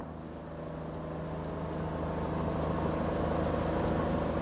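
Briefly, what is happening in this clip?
Volvo Penta D9-575 inline-six marine diesel of a Yamaha DY48H running steadily under way at speed, over the rush of water from the hull and wake.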